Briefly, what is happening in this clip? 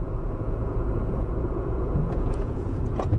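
Car driving with steady road and engine rumble.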